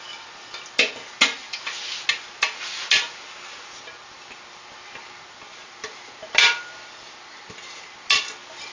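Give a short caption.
Scattered clinks, taps and knocks of a utensil and mixing container as leftover soap batter is scraped out.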